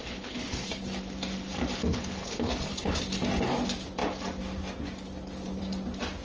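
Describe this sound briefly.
Plastic packaging and bubble wrap crinkling and rustling as hands dig through a cardboard box.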